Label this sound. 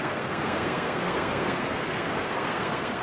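lake waves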